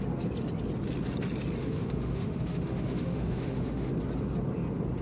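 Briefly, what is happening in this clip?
Steady low drone of an Airbus A320neo cabin in flight, engine and airflow noise, with light crinkling of aluminium foil as the lid is peeled off a meal tray.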